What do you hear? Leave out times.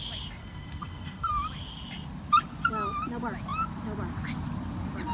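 A small dog whining and squeaking in short high rising and falling notes throughout.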